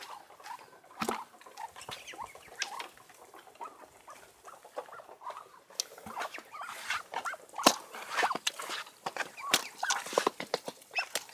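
Muscovy ducks feeding from a metal pan of wet mash: rapid, irregular clicks and pecks of their bills in the feed and against the pan. The pecking gets busier and louder about halfway through.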